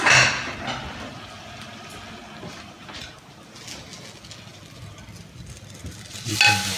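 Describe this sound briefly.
Kitchen dishes and cookware clattering.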